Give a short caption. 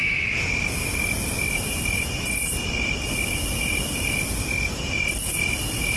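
Crickets chirping in a steady, rapid pulsing trill.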